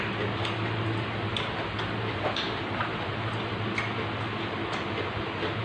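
Close-miked eating: irregular wet clicks and smacks of a mouth chewing raw vegetables, a few a second, with a sharper click near the end, over a steady low hum.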